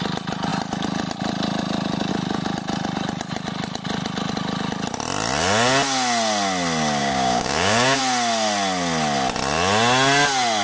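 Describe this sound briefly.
Stihl 070 two-stroke chainsaw idling.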